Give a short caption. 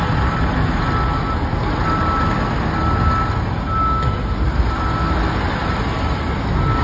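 Fire truck backing up with its backup alarm beeping steadily over the running diesel engine.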